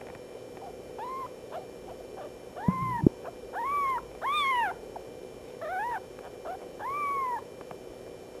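Kitten mewing: about six short, high-pitched mews, each rising and then falling in pitch. A dull knock comes midway, under a steady faint hum.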